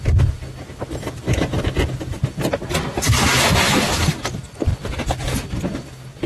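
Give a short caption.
Hand screwdriver driving screws back into the side of an LG washer's sheet-metal cabinet: faint scattered metal clicks and scraping.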